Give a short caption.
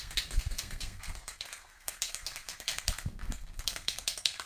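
Aerosol spray-paint can shaken hard, its agitator ball rattling in quick clicks: the paint being mixed before spraying. There are a few dull knocks.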